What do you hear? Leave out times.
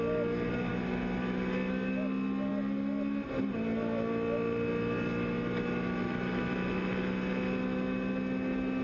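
Honda VTEC four-cylinder engines revving hard on track in several clips cut one after another. The engine pitch climbs and drops back at each gear change.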